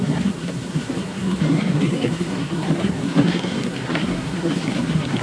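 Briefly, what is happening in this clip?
A hand-pushed baby cart rolling along a dirt path, its wheels rattling steadily with many small irregular clicks.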